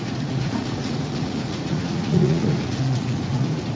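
Steady soft hiss of brinjal masala still sizzling in the hot steel kadai after the gas has been turned off.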